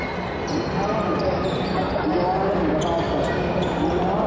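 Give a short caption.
Basketball game in a gymnasium: a crowd chattering and calling out, with a basketball bouncing on the hardwood court.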